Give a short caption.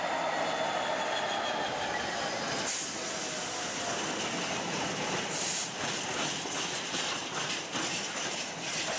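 Freightliner Class 66 diesel locomotive passing with a train of empty intermodal flat wagons: the wagon wheels clatter and click over rail joints and points.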